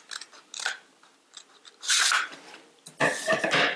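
Scissors cutting through a paper sleeve pattern: faint clicks at first, then louder cuts about two seconds in and again near the end.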